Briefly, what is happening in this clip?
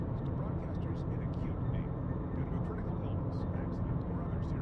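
Steady road and engine noise of a car driving at speed, heard from inside the cabin, with a voice from the car radio talking faintly underneath.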